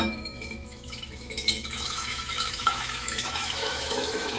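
Water poured from a glass vase into another glass vase, splashing and filling, louder and more gurgling as it goes. A sharp clink comes near the start.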